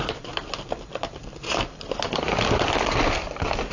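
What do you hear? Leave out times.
A brown paper bag being opened and handled.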